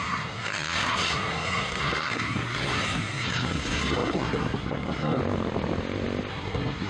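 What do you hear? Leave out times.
Motocross bikes racing on a dirt track, their engines revving up and easing off again and again as the riders go by, swelling and fading in loudness.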